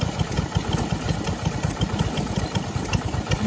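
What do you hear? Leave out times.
Lister D single-cylinder four-stroke stationary engine running steadily at a fast, even exhaust beat, belt-driving a water pump.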